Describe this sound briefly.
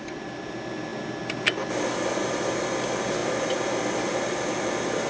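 Sony DSR-1500A DVCAM deck's tape transport whirring in short motor runs with small clicks as a cassette loads.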